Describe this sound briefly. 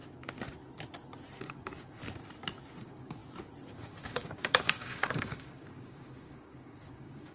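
Clear plastic packaging tray and cardboard box being handled: scattered clicks, taps and short crinkling rustles of plastic.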